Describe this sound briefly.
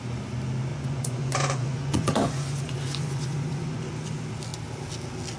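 A low, steady rumble runs under the window.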